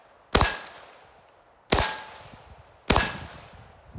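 Winchester Model 1894 lever-action rifle in .22 Magnum fired four times, about a second and a quarter apart. Each sharp crack trails off in echo.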